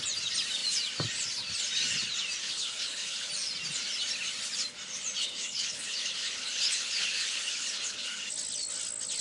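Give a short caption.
Dense chorus of many overlapping, high-pitched squeaky bird calls.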